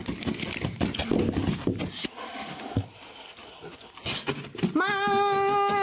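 Plastic toy horse figures pushed fast through a sand arena: quick scraping and crunching of sand with small knocks. About five seconds in, a voice calls out one long, held 'Maa!'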